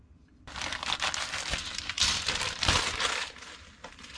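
Plastic crinkling and rustling as styrene model-kit parts trees and their plastic bag are handled. It starts about a second in, lasts about three seconds with a couple of light knocks, and then dies away.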